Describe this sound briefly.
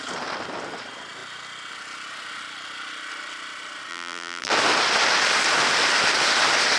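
Dirt bike engine running under way, buried in heavy wind rush on the on-board camera's microphone, with scattered sharp knocks and pops from the bike riding over rough, rocky ground.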